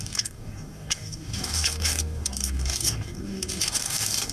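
Person chewing a soft egg-and-cheese sandwich, with small wet mouth clicks. The paper wrapper crinkles near the end, all over a steady low hum.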